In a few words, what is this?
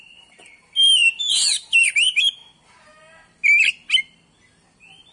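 magpie-robin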